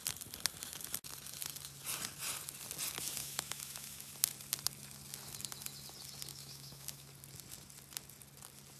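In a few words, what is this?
campfire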